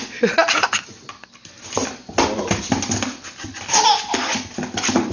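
A toddler laughing, several times over with short pauses between.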